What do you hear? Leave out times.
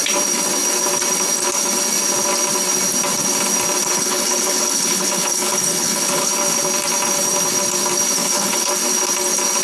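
Thin stream of water from a kitchen faucet running steadily into a stainless steel sink, with scattered sharp ticks throughout.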